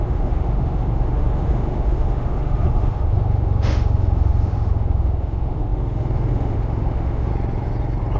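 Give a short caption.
Royal Enfield Scram 411's single-cylinder engine running steadily as the motorcycle rides along, mixed with wind noise on the action camera's microphone.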